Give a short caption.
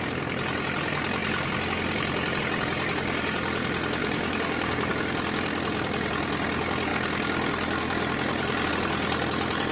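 Antique farm tractor engine idling steadily.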